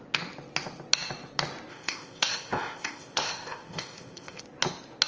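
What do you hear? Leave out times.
Metal spoon mashing ripe avocado in a glass bowl.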